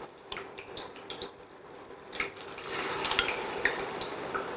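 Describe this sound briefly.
Batter-coated paneer cubes deep-frying in hot oil in a steel pan.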